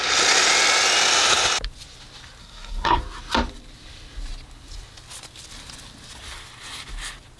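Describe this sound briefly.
Power tools cutting through a baguette.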